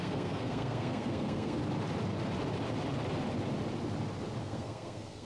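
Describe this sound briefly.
A thunderclap rolling into a long, deep rumble of thunder over the hiss of rain.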